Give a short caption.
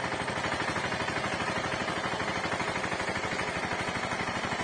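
VST Shakti 130 DI power tiller's single-cylinder diesel engine running under load while its rotary tines churn soil, a rapid, steady knocking drone.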